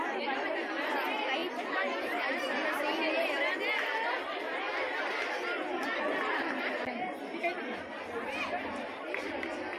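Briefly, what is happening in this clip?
A crowd of schoolchildren chattering, with many voices overlapping at once.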